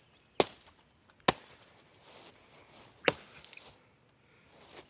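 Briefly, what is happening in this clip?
Ozark Trail 18-inch machete chopping into solid wood on the ground.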